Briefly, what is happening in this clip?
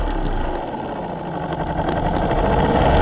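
Electric motor and propeller of a HobbyKing MX2 foam RC plane, heard from inside the fuselage, droning at a steady pitch that steps up and down as the throttle changes.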